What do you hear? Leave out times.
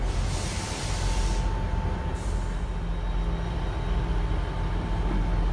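Class 158 diesel multiple unit standing at a platform, its engines a low steady rumble, with two loud hisses of air from its air brakes.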